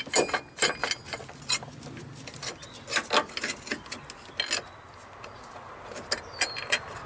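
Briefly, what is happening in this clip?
Irregular metallic clinks and knocks as a bolted-on metal engine mount bracket plate is worked loose and wiggled up out of a crowded engine bay, knocking against the parts around it. The clinking comes in clusters with short quieter pauses.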